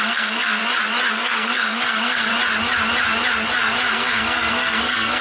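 Electric mixer grinder (mixie) switched on suddenly and running steadily, a loud motor hum with a fast, regular throb, as it whips egg and oils into a thick, creamy emulsion.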